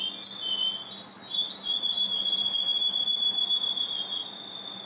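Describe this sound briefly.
Canary singing continuously.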